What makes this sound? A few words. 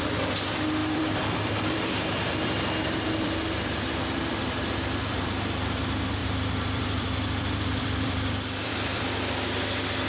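vehicle engine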